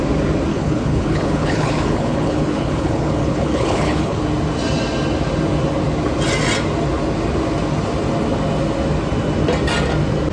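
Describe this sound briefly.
Continuous rotary carbonization furnace plant running with a steady machinery hum.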